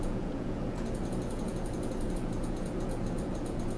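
Fast runs of faint clicks from a computer mouse, several a second, with short gaps between runs, over a low steady hum.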